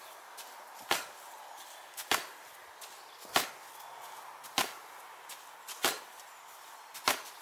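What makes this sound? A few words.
punches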